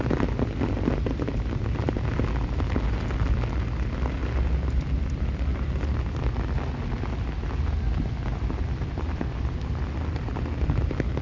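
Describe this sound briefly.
Steady rain falling, a dense patter of drops over a constant low rumble.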